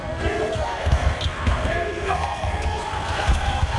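A basketball bouncing on the court during play, with low thumps, the clearest about three and a half seconds in, over the steady noise of an arena crowd.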